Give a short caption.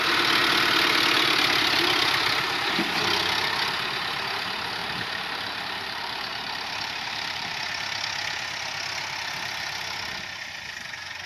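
Farm tractor's diesel engine running under load as it works a front dozer blade.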